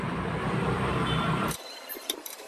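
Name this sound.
wrench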